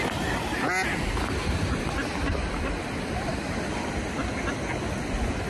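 A duck quacks once, loudly, about half a second in, over a steady background hiss.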